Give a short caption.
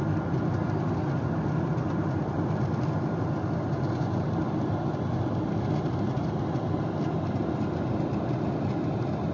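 Steady cabin noise of a Lufthansa Boeing 747-8 in flight, heard inside the economy cabin: the low, even rush of airflow and its GE GEnx-2B turbofan engines, with no change through the whole stretch.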